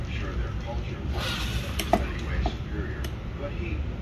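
Indistinct voices murmuring in a room over a steady low hum, with a brief hiss about one and a half seconds in and two sharp clicks, the louder one just after two seconds.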